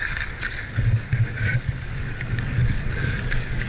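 Skis sliding and scraping over hard-packed groomed snow during a downhill run, with wind rumbling on the microphone.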